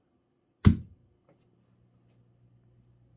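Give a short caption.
1967 Fender Bandmaster AB763 tube amplifier head.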